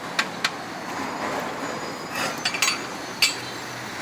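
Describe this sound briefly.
Steady street traffic noise.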